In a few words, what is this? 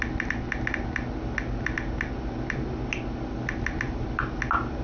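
keyboard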